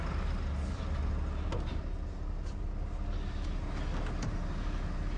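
Heavy truck's diesel engine idling steadily with a low rumble, with a light click a little under one and a half seconds in and another about four seconds in.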